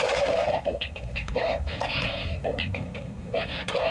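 A Bop It Extreme 2 toy's small speaker playing its beat and voice calls, slow, crackling and distorted from nearly flat batteries, with a few sharp clicks.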